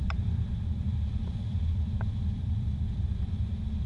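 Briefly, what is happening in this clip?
Car driving along a paved highway, heard from inside the cabin: a steady low rumble of road and engine noise.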